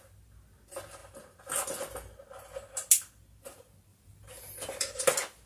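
Needle-nose pliers clicking and scraping against copper wire as it is bent into a loop for a switch terminal screw: a few short, quiet metallic clicks and scrapes, the sharpest about two and a half seconds in.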